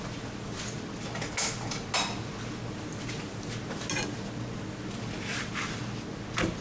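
A few sharp clicks and knocks of kitchen utensils and cookware being handled, about five in all, the loudest two a little over 1.5 seconds in, over a steady low hum.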